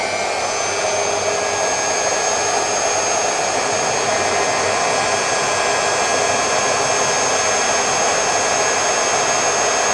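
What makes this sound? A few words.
magnetic drill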